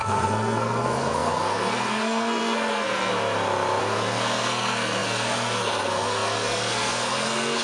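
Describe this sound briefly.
Turbocharged pickup truck's engine held at high revs during a burnout.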